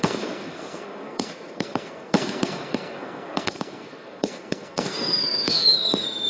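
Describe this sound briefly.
Fireworks going off: a rapid string of sharp bangs and crackles.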